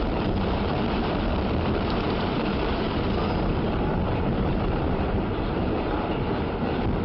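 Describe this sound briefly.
Staten Island Railway train running along the line, heard from inside the passenger car: a loud, steady rumble of wheels on the rails and the car's running noise.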